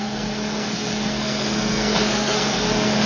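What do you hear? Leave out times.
Welded square steel tube frame of a folding ladder-chair knocking and clanking as it is folded between chair and step-ladder positions. There are a few sharp metal knocks.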